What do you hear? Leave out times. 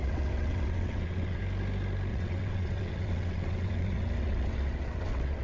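Heavy diesel engine of earthmoving machinery running steadily, its revs swelling and easing off in slow rises and falls.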